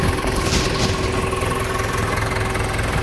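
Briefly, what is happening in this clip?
JCB 3CX backhoe loader's four-cylinder Perkins diesel engine idling steadily, still cold just after a start in −13 °C frost.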